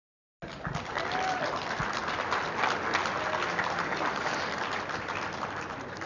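Audience applauding in a large hall. It cuts in suddenly just over half a second in, holds steady, and thins out near the end.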